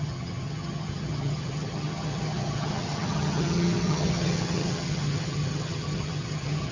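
A motor engine running steadily in the background as a low hum, growing louder about halfway through and then easing off again.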